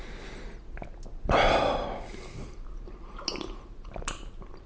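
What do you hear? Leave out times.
A person drinking.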